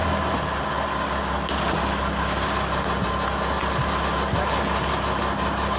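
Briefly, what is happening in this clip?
A fishing boat's engine idling steadily with a low, even hum.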